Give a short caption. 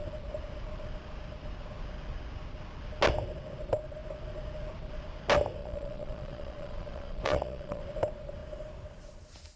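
Steady wind buffeting on the microphone.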